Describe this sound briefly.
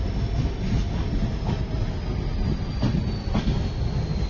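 Goods train's open wagons rolling past close by: a steady low rumble of wheels on rail with irregular clacks over the rail joints. A thin high wheel squeal runs through it, slowly falling in pitch.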